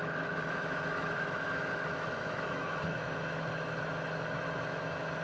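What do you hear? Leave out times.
Drilling machine's electric motor and spindle running steadily with a high whine, drilling a tapping hole to depth in gray cast iron.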